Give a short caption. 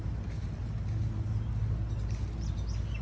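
Outdoor ambience: a steady low rumble.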